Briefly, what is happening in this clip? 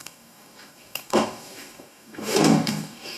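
Cutters and pliers working the hard plastic housing off a 3.5 mm earphone plug: a few sharp snaps and clicks.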